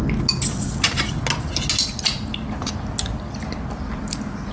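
Tableware and clam shells clicking and clinking during a meal: a spoon tapping and scraping a plate and steamed clam shells being handled, several sharp clicks with most in the first three seconds.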